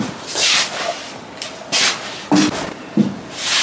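Short rustles and scuffs from someone moving about, with two sharper knocks in the middle; no machine is running.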